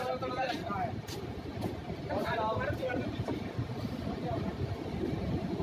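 Steady rushing roar of the Bhagirathi river in spate, with snatches of people's voices over it at the start and about halfway through.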